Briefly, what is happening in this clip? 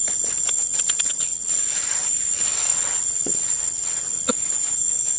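A steady high-pitched drone of insects, likely crickets, runs throughout.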